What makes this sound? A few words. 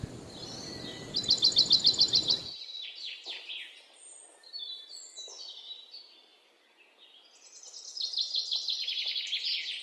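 bird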